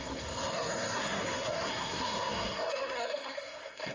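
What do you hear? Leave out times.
Plastic toy truck pushed along a tabletop.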